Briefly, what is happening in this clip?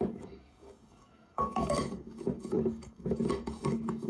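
Stainless steel Stanley vacuum bottle and its cup-lid handled on a table: clinks, knocks and rubbing of metal and plastic.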